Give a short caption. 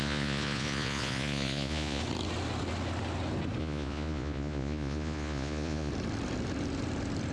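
Harley-Davidson V-twin motorcycle engine running steadily at speed, a deep, even engine drone.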